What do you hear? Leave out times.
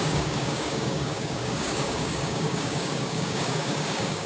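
Sea waves washing against a rocky shore, a steady surf noise with wind buffeting the microphone.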